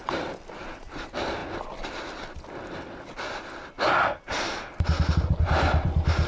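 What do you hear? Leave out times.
Motorcycle inching down a steep loose-gravel slope: stones crunching and knocking under the tyres, with the rider breathing hard.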